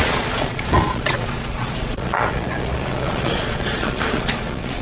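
Camping gas stove burning under a metal pot, a steady hiss, with a few light knocks and clinks of cookware, the sharpest about two and a half seconds in.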